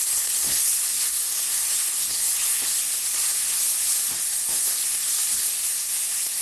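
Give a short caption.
Chopped onions with dals and dry red chillies sizzling steadily in hot oil in a nonstick pan, stirred with a wooden spatula that knocks lightly on the pan now and then.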